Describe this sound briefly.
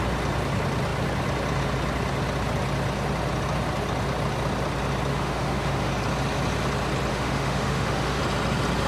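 MAN TGS 35.430's diesel engine idling steadily, a constant low hum.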